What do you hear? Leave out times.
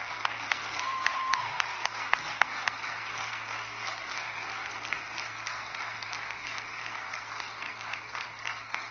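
Audience applauding.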